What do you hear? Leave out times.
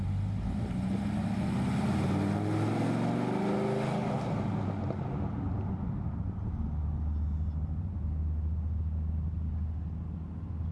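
Dodge Ram SRT-10's 8.3-litre Viper V10 engine running as the truck is driven around.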